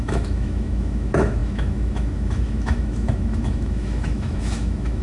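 Tip of a kitchen knife pricking small cuts through raw chicken skin and striking the cutting board beneath: a few scattered light ticks, the clearest about a second in.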